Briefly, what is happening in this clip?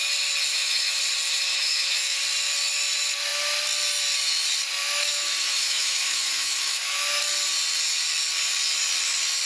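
Electric angle grinder running steadily with a high whine while its disc cuts into a steel sprocket, throwing sparks. The whine wavers briefly a few times as the disc is pressed into the metal and eased off.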